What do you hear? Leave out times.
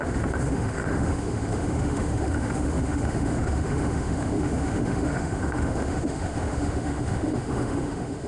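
Motorcycle on the move, heard from the rider's position.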